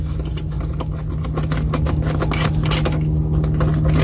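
Socket wrench on an extension turning out a 10mm bolt: faint, irregular small metal clicks over a low steady hum.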